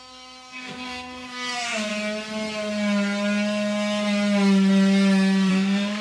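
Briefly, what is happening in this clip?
A power tool from building work runs with a loud, steady whining hum.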